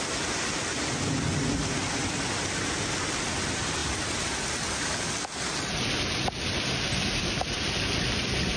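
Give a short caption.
Heavy rain pouring steadily.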